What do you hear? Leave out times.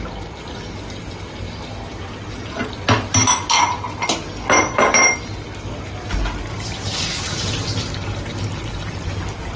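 Steel ladle stirring prawn curry in a metal kadai, clinking and scraping against the sides of the pan in irregular knocks.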